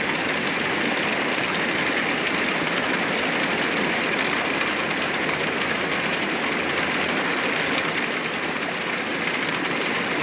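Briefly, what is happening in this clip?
Small waterfall pouring onto rocks and a shallow pool close by: a loud, steady rush and splash of falling water.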